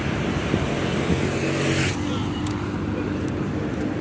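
Road traffic: vehicle engines passing on the road, a steady low rumble with an engine hum. A wash of tyre and engine noise fades out about halfway through.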